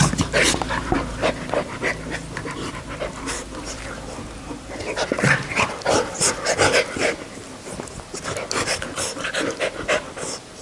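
Two Labrador retrievers, a puppy and its mother, play-wrestling: panting and scuffling, with irregular quick snaps and rustles, loudest just after the start and again about five and a half seconds in.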